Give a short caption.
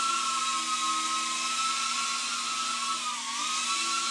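Tiny whoop micro quadcopter's motors and ducted propellers whining, the pitch wavering up and down as the throttle changes.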